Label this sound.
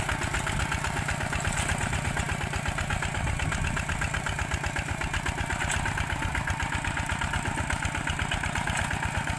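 tractor engine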